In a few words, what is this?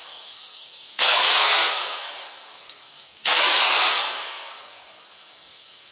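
pistol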